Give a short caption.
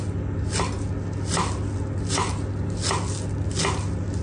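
Chef's knife chopping fresh dill on a wooden cutting board.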